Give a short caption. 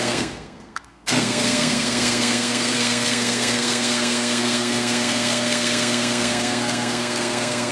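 Genie garage door opener motor running and driving the door, a steady hum with rattle.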